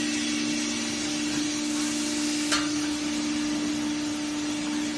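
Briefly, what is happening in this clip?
CNC punching machine for ladder rails running.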